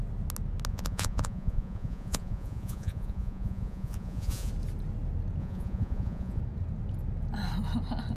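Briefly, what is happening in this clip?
A run of sharp clicks and taps made right at a phone's microphone in ASMR style, over a steady car-cabin road rumble.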